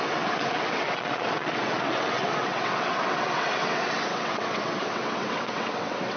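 Steady rushing outdoor noise of road traffic, with a few faint ticks and taps.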